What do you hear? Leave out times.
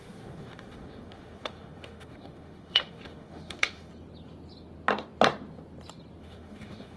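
Scattered sharp clinks and knocks of cooking utensils and dishes, about eight in all, the loudest coming as two quick pairs.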